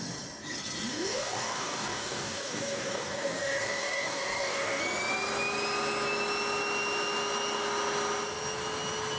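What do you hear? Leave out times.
Prototype wood-fired steam boiler being fired.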